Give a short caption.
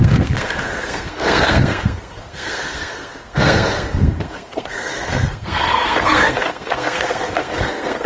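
A heavy, wet log being levered with a pulp hook and rolled over dirt and gravel.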